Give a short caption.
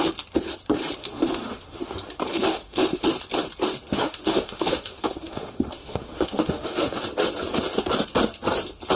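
Shoe polishing.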